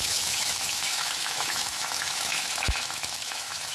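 Sliced onions sizzling in hot mustard oil in a kadai, a steady dense hiss as they are stirred with a spatula. There is a single knock about three seconds in.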